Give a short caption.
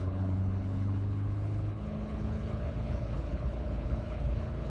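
Alfa Romeo Giulia's four-cylinder engine heard from inside the cabin under hard driving on track.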